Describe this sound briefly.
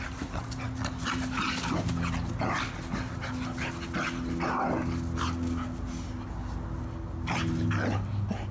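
Two dogs at rough play, panting and giving short whimpers and barks, amid scattered scuffling sounds.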